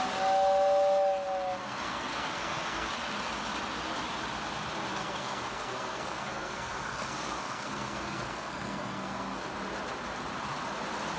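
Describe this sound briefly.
Postwar Lionel #2055 O-gauge steam locomotive and its train running on three-rail track, freshly cleaned and oiled: a steady rattle and hum of motor and wheels.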